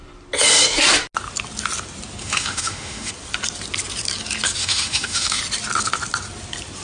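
A dachshund chewing a plastic toothbrush: an irregular run of small clicks and scrapes as its teeth work the handle and bristles. Just before that, about half a second in, a French bulldog lets out two loud blasts of breath through its nose.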